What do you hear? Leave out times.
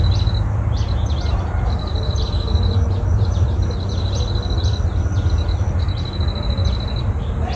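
Rural pond-side ambience.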